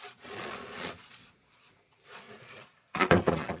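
A few sharp wooden knocks and clatter from lumber boards being handled and set down, after several seconds of faint rustling.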